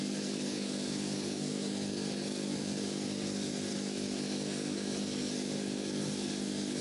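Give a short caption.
Steady low hum under a constant hiss.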